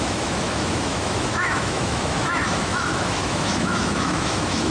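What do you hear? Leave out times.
Bird calls.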